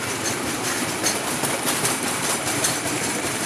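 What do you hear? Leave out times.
Passenger train coaches rolling past close by: steady wheel-on-rail rumble with clicking and clatter over the rail joints.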